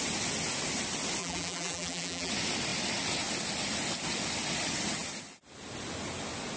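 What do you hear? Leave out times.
Rushing white water of a rocky river cascade, a steady hiss.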